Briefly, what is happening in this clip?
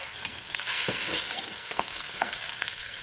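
Marinated beef chuck ribs sizzling steadily in hot oil as they brown in a square pan, with scattered light clicks of metal tongs moving and turning them.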